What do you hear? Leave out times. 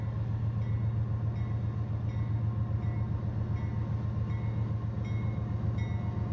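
Freight train led by two GE ES40DC diesel locomotives sounding its horn for a grade crossing.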